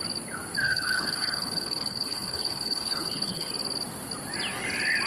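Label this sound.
birds and insects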